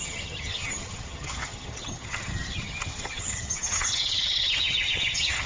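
Wild songbirds singing in woodland, with short high chirps and a fast trill of rapidly repeated notes lasting about a second, starting about three and a half seconds in, over a steady low rumble.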